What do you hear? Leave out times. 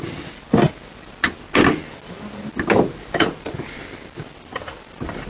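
Hand file rasping on a small steel pin clamped in a bench vise: light clicks and taps of handling.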